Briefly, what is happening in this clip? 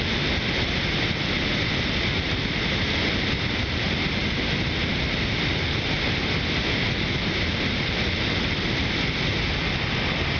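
Steady rush of wind over a wing-mounted camera on a Van's RV-8A light aircraft in flight, with the aircraft's engine and propeller noise mixed in. The noise holds level throughout.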